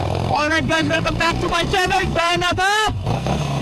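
Harley-Davidson Forty-Eight Sportster's air-cooled V-twin running steadily while the bike cruises, a low, even rumble under a talking voice.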